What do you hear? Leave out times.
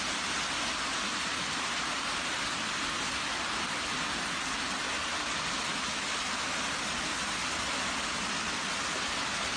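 Rainwater runoff rushing down a stepped street after heavy rain, like a small waterfall.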